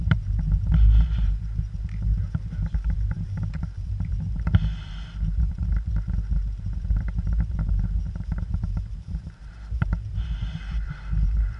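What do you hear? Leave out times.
Chairlift ride.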